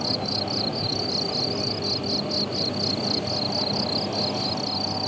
La Flotte, France - Grasshoppers
Grasshoppers singing in the pastures, with distant sound of the sea and a plane passing.